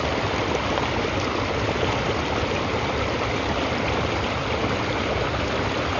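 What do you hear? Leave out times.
Small forest stream, swollen after days of heavy rain, rushing steadily over rocks in little cascades.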